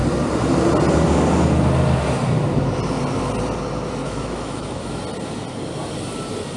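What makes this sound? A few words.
vehicle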